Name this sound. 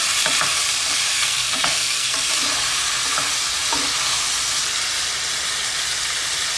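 frying food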